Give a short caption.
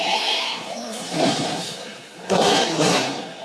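Thuds of wrestlers hitting the mat and ropes of a wrestling ring.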